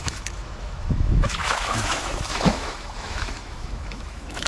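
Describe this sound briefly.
A magnet-fishing magnet thrown out on its wet rope: the rope swishes out over the creek and the magnet hits the water with a splash.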